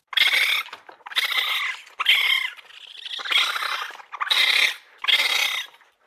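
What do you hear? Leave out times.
Raccoon dog calling.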